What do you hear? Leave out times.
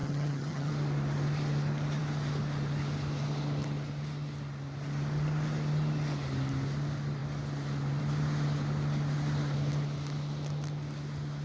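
Jet ski engine running at a steady cruising speed, a constant low drone holding its pitch, over the rush of water spray and wind buffeting the microphone.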